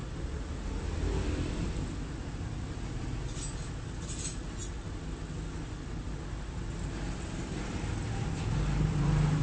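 Suzuki Skydrive 125 scooter's single-cylinder four-stroke engine idling steadily, swelling a little about a second in and again near the end.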